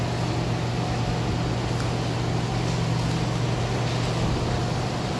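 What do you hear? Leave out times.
Steady low machine hum of room background, with a fainter higher steady tone above it.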